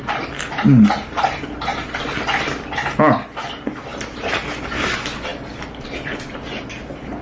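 Beagle whining twice, a low falling whine about half a second in and a higher one a couple of seconds later, over close crunchy chewing of a crispy fried chicken sandwich.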